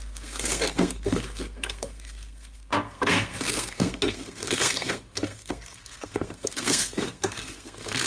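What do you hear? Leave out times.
Hands squeezing and pressing slime, which gives a dense run of sticky pops, clicks and crackles as the air pockets in it burst.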